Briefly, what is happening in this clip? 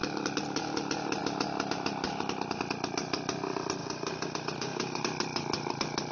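Danarm DDA MkII chainsaw's Villiers 98cc two-stroke engine idling steadily, a rapid, even train of exhaust pops. It runs evenly after its long-stood carburettor was cleaned and set up.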